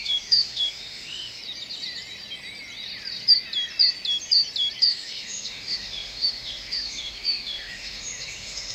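Several songbirds singing at once: one repeats a short down-slurred note about twice a second among other chirps, and a fast trill comes in near the end, over a low steady background hiss.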